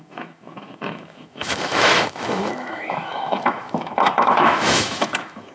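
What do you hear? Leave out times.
Handling noises from work on a large RC jet fuselage: scattered scrapes and knocks.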